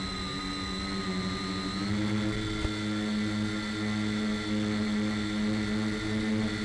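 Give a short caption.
Electric tricopter's motors and propellers whining, heard up close from the craft's own camera.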